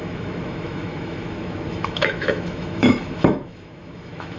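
Glass salsa jar clinking and knocking against a bowl and the table as salsa is poured out and the jar is set down: four short knocks in the second half, the last the loudest.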